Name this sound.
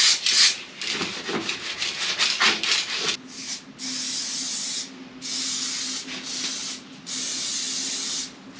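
spray can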